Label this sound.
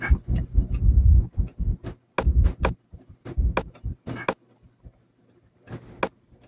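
computer mouse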